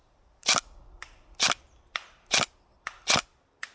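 Tokyo Marui MP5SD NGRS electric airsoft gun firing single shots on semi-auto: four sharp shots about a second apart, with fainter clicks between them.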